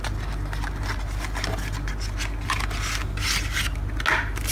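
Hands opening a small cardboard box and sliding out its contents: cardboard rubbing and scraping, with paper and a plastic clamshell rustling and many small clicks. A single sharp click stands out about four seconds in.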